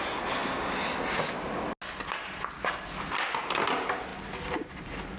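Unboxing handling noise: the cardboard box opening and its inner tray sliding out, then the stand's white plastic wrapping rustling and crinkling, with a few sharp clicks and taps.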